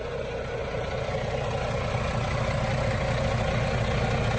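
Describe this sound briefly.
Volvo D11 six-cylinder diesel engine of a Volvo B11R bus chassis running at a steady idle, growing gradually louder.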